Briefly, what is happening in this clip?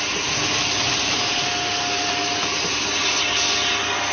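Vacuum cleaner running steadily with a steady motor whine as its nozzle sucks rust flakes and debris off a corroded car floor pan.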